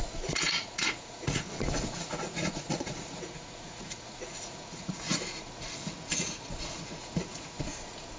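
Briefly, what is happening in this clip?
Irregular clicks and light clatters of small hard objects being handled on a hard work surface.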